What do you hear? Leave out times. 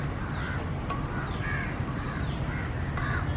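Crows cawing over and over, with a steady low hum underneath.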